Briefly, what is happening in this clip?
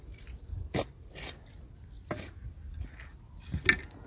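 Shovel blade digging into dry, stony soil.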